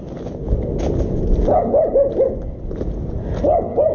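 A dog barking: four quick barks in a row about halfway through and one more near the end, over a low rumble and footsteps on gravel.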